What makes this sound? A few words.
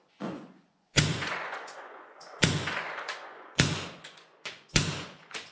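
rifle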